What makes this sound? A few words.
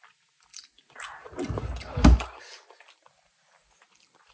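chewing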